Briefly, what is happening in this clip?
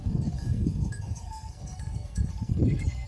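Flock of sheep and goats grazing.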